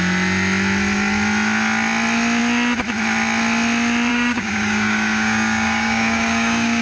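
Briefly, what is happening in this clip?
Formula 3 race car's engine at high revs heard onboard over wind rush.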